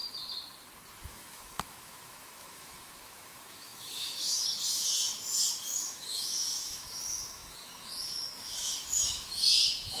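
Small birds chirping and singing, a dense run of high broken calls starting about three and a half seconds in, after one brief chirp at the start. A single sharp click about one and a half seconds in.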